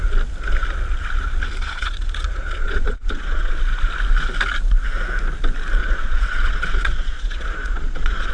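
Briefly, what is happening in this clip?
Double scull rowing boat running through lake water, with wind rumbling on the boat-mounted microphone.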